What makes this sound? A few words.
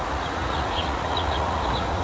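songbird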